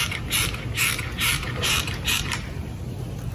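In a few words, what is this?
ratchet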